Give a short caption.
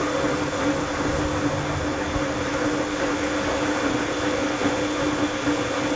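Bosch Logixx WFT2800 washer dryer in its main wash: the drum motor hums steadily while the load tumbles.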